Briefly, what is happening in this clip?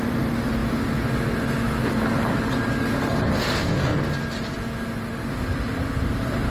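Hidromek 140 crawler excavator's diesel engine running steadily under load, with a rising hydraulic whine as the arm works. A few loud clatters of broken stone and rubble dropping into a steel tipper truck bed.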